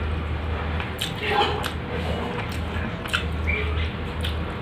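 Soft eating sounds: fingers working rice on a steel plate and chewing, a few small clicks and squelches over a low steady hum.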